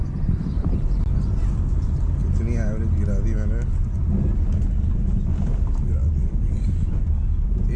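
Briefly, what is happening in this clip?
Steady low rumble of a car driving on a rough road, heard from inside the cabin, with wind buffeting the microphone.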